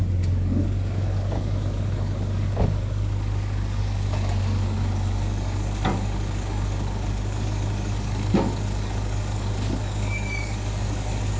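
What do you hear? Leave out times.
Excavator's diesel engine running steadily at low revs.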